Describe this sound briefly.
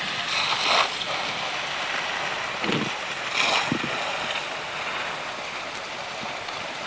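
Large fire burning: a steady rushing noise broken by scattered sharp cracks and pops.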